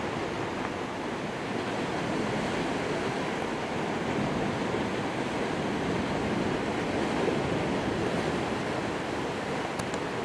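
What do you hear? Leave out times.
Steady wash of rough sea and surf, with wind.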